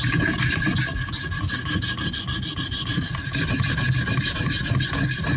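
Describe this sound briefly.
CPM 3V steel knife blade stroked on a Shapton Pro whetstone: continuous scraping rubs of steel on stone.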